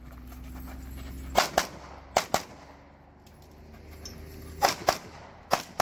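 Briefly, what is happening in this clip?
Competition pistol shots fired in quick pairs and rapid strings, with short pauses between strings.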